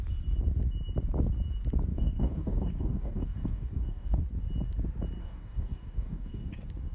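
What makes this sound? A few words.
truck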